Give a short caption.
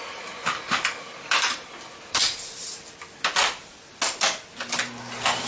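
Dyson upright vacuum cleaner running steadily.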